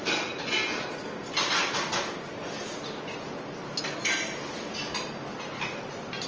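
Metal kitchen tweezers clinking lightly against a glass bowl and a porcelain plate as small mushrooms are picked up and set down, a handful of short clinks over steady kitchen background noise.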